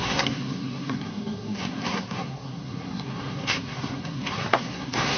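Scrapes and knocks of a hydraulic bottle jack being handled under a concrete slab, a few short strokes with a longer scrape near the end. A low steady hum underneath fades out about a second in.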